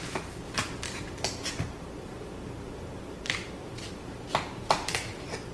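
Kitchen knife cutting through a zucchini and tapping on a wooden cutting board: a run of irregular knocks, pausing for a second or so in the middle before the cuts start again.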